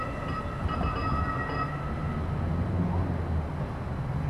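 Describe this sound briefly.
RTD light rail train running through the downtown street loop, a steady low rumble mixed with street traffic.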